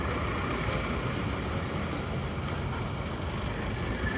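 Busy road traffic heard from a moving rickshaw: a steady mix of passing vehicles with a continuous low rumble and no single sound standing out.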